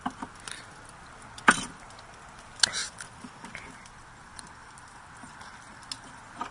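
Scattered metallic clinks and knocks as a metal plate setter frame is set into a ceramic kamado grill over burning lump charcoal, the two loudest about one and a half and two and a half seconds in.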